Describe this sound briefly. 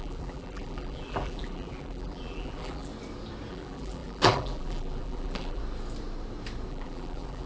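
Large serving spoon pressing thick tomato sauce down into rigatoni in a metal springform pan: small wet squelches and sticky clicks.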